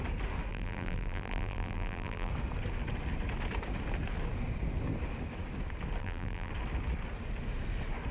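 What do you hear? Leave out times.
Wind noise on the microphone mixed with a mountain bike's knobby tyres rolling fast over a dry dirt trail, with frequent small clicks and rattles from the bike as it runs over bumps.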